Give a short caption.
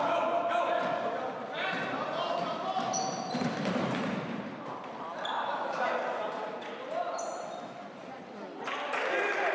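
Indoor basketball game: the ball bouncing on a hardwood court amid sneaker squeaks, with players and spectators calling and talking throughout, all echoing in the gym.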